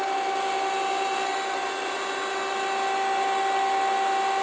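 Steady hum with a constant whine from a 1986 Okuma & Howa NC4PS CNC lathe standing powered up between cycles, its hydraulics and electrics running.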